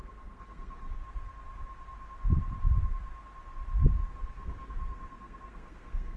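A steady thin electrical whine with a few dull low thumps: a cluster about two and a half seconds in and a single one about four seconds in.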